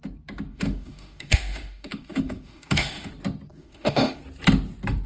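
Insulated screwdriver working the terminal screws of consumer-unit circuit breakers: an irregular string of sharp clicks and scrapes as the blade seats in the screw heads and the terminals are tightened.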